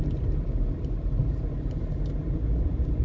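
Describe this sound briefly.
Car driving, heard from inside the cabin: a steady low rumble of engine and road noise.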